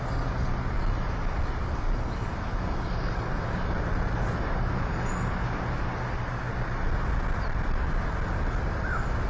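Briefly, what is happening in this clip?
Loud, steady rushing outdoor noise picked up by a nest camera's microphone, with a low hum underneath.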